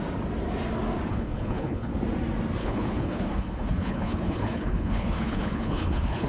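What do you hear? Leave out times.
A C-17 Globemaster III's four turbofan jet engines run loud and steady as the big transport flies low overhead. The tone slowly sweeps and shifts as the aircraft passes.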